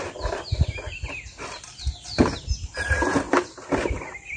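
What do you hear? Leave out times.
Birds chirping, with scattered knocks from outdoor work.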